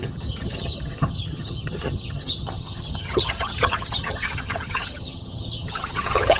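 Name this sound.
water splashing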